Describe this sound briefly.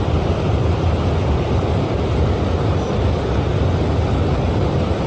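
Water rushing steadily over a low concrete river weir, a loud, even sound of falling and churning water that does not change.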